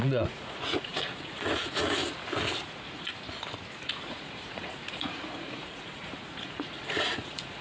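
People eating with chopsticks: short noisy slurps and chewing, with scattered light clicks and a brief voiced sound near the start.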